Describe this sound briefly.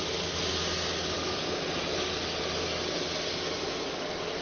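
Train worked by two GBRf Class 66 diesel locomotives passing close by. Their EMD two-stroke V12 engines rumble under a steady whine.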